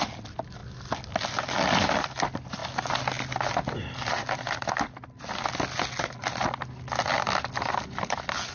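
Thin black plastic bag crinkling and rustling as hands pull it off a clear plastic blister pack, in an irregular run of crackles with a few sharper spikes.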